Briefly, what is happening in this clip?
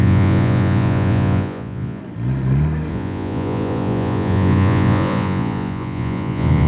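JCB backhoe loader's diesel engine revving up and holding high under load.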